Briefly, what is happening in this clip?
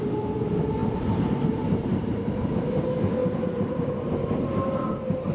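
Hamburg S-Bahn class 472 electric multiple unit running past along the platform, growing louder as it comes close. Its traction motors whine in several tones that rise slowly in pitch, over the clatter of wheels on the rails.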